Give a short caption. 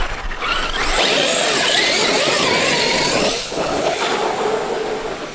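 Traxxas X-Maxx brushless electric RC monster truck driving hard, its motor whining up and down in pitch.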